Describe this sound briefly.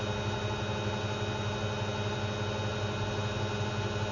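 Hoover Ecologic 1300 front-loading washing machine running.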